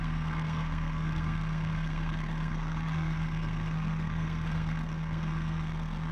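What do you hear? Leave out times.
Ultralight floatplane's pusher engine and propeller running steadily in cruise flight: a constant, even drone with one strong low tone that does not change.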